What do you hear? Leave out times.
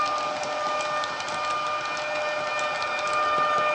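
Model train's DCC sound decoder (a modified ESU LokSound file for an Austrian Taurus electric loco) playing through the model's speaker: a steady electric whine.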